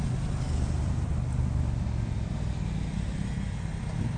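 2018 Triumph Bonneville Speedmaster's 1200cc parallel-twin engine running steadily under way, heard from the rider's seat, with a brief rise and fall in pitch at the start.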